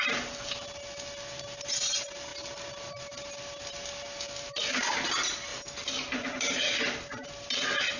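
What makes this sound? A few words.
stirring spoon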